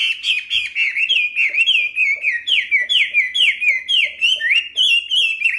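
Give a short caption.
Caged Chinese hwamei singing a loud, continuous run of quick slurred whistles, repeated note after note at a fast pace.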